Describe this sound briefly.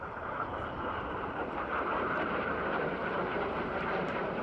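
Jet noise from the Red Arrows' BAE Hawk jets flying past in formation.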